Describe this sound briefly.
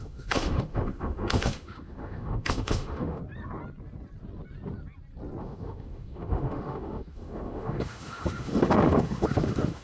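A flock of snow geese honking overhead, with sharp shotgun reports in two volleys.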